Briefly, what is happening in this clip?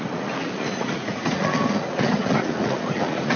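Kintetsu 1220 series electric train pulling away from a station, heard from on board.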